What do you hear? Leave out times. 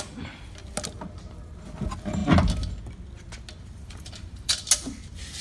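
Steel chain clinking against a truck wheel: scattered light metallic clinks and jangles.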